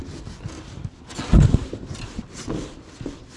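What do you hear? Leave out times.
Whiteboard eraser rubbing back and forth across a whiteboard in irregular scrubbing strokes, wiping off marker writing.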